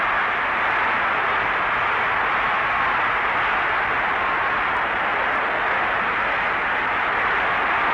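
Steady crowd noise from a boxing arena, an even roar with no distinct events, heard through an old fight-film soundtrack.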